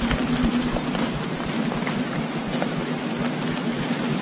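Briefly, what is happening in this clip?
Whitetail deer feeding on spread feed in snow.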